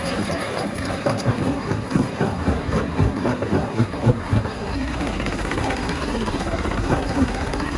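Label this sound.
jaw crusher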